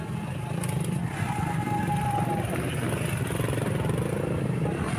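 Motocross dirt bike engines running and revving as the bikes ride past, their pitch rising and falling.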